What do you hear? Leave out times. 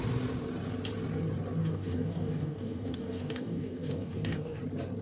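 Scattered light clicks and knocks from hands working loose the circuit board inside the opened plastic housing of a rechargeable LED emergency light, over a steady low hum.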